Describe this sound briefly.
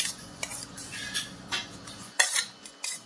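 A steel spoon scraping and clinking against a steel plate as fried onion and tomato are pushed off it into a bowl of beaten egg: a run of short clinks and scrapes.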